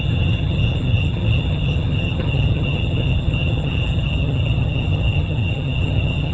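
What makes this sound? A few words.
cricket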